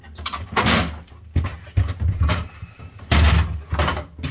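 Plastic refrigerator shelf with the water filter assembly attached, clicking and knocking as its tabs are pressed and it is lifted and pulled out of its slots: a series of short knocks and rattles, the loudest about three and a half seconds in.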